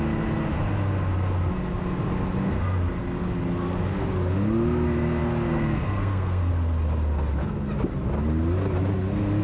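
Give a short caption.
UTV engine running under load on a trail.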